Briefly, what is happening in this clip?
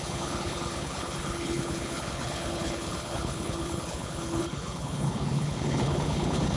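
Homemade bandsaw mill running steadily, its blade ripping lengthwise through hard johar wood planks in several passes.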